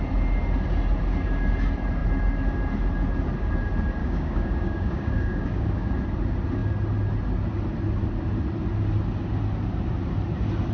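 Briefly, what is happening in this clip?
A lashup of diesel freight locomotives approaches and passes at close range on a curve, its engines rumbling louder as it draws level. Steel wheel flanges squeal against the rail in thin, high, held tones.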